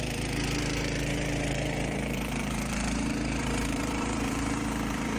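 A motor engine running steadily at idle, loud and close, with a slight shift in its note about two and a half seconds in.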